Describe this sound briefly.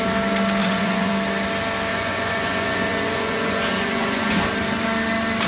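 Fully automatic horizontal hydraulic baler running: a steady hum from its hydraulic pump and motor, whose tones step in pitch as the load changes, with scattered cracks from the waste paper and cardboard being pressed.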